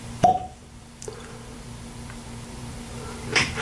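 Cork stopper pulled from the neck of a whisky bottle, giving one sharp pop about half a second in, with a brief ring after it.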